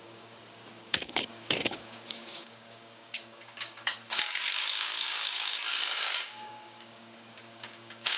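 DeWalt 20-volt cordless driver running a socket on an extension to drive the transmission bracket bolts home. It runs for about two seconds about halfway through, and again briefly near the end, after some clinks of the socket and extension against metal.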